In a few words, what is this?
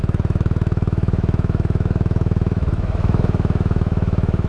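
motorcycle exhaust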